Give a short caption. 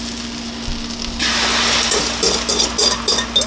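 Butter sizzling in a hot cast-iron skillet.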